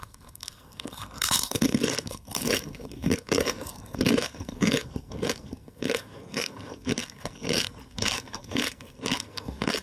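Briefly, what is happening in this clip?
Close-miked crunching and chewing of crispy deep-fried small rice-field crabs, the shells cracking between the teeth in rapid, crisp crunches.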